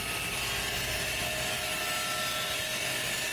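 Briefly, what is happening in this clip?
Metal-cutting saw running through aluminium bar stock: a steady, loud, high-pitched cutting noise that holds unchanged throughout.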